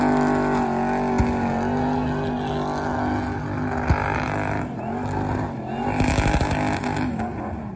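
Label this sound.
van engine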